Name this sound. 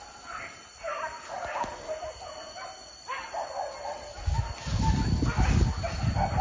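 dog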